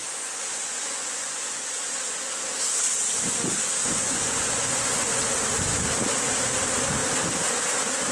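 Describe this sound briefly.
Many honey bees flying around an opened nest, a dense steady buzzing hum.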